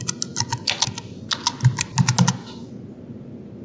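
Computer keyboard typing: a quick, uneven run of keystroke clicks that stops about two and a half seconds in, matching text being typed into a search bar.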